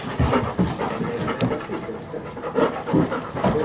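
Bernese mountain dog panting in quick, uneven breaths, with a sharp click about one and a half seconds in.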